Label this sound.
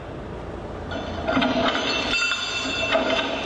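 siren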